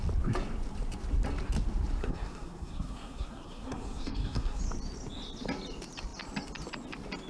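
A carriage pony's hooves clip-clopping at a walk on a dry dirt track, with knocks and rattles from the cart and harness as it goes over bumpy ground, over a steady low rumble. Birds chirp faintly in the middle.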